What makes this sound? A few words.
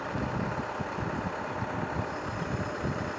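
truck engine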